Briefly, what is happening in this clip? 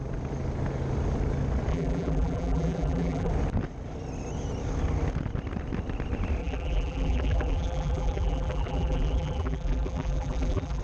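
Four-wheeler (ATV) engine running while riding a dirt trail.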